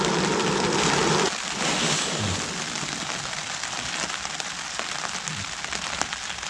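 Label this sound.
rain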